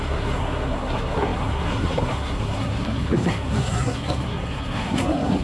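Steady low rumble and road noise heard from inside a moving vehicle.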